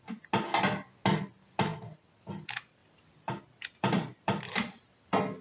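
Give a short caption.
Small plastic Parkside hot glue gun being handled: irregular light clicks and knocks from its plastic body and folding wire stand.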